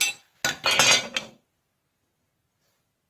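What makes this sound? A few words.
metal parts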